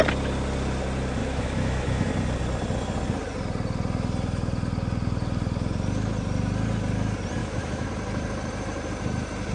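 BMW R1250GS Adventure's boxer-twin engine running at low revs while the bike is ridden along a dirt track. A short knock comes right at the start, and the engine note changes about one and a half to three seconds in.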